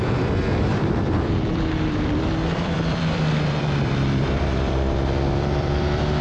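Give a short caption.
Sport motorcycle engine heard from on board at track speed, its revs climbing and dropping several times as it accelerates and slows, with a steady rush of wind over the microphone.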